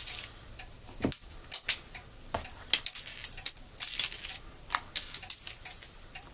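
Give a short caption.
Small motorised cat toy clicking and ticking rapidly and irregularly across a wooden floor, with a faint steady high whine.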